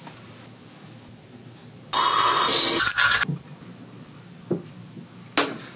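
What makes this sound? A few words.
faucet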